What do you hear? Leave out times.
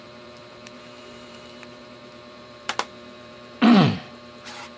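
Steady electrical mains hum, with a few faint small clicks of laptop disassembly and screw work.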